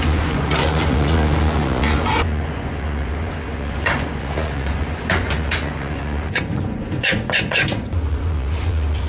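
Kitchen prep sounds over a steady low hum: scattered clicks and knocks of a knife on a cutting board while a small fish is filleted, with a cluster of sharp knocks about three-quarters of the way through.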